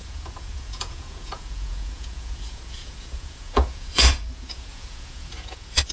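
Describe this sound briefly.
Light metal clicks of screws and a screwdriver.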